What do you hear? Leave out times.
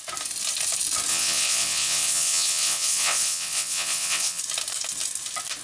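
Sausages frying in hot oil in a nonstick pot over a gas flame.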